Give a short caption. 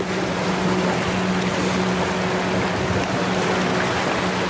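Small sea waves washing against shoreline rocks, swelling and easing a few times, with a few short clicks.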